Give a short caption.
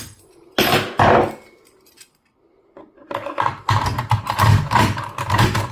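Fiam Iseo 6+6 lever mortise lock being worked with a lockpick: rapid metallic clicking and rattling of the levers and bolt mechanism. It comes in two short bursts.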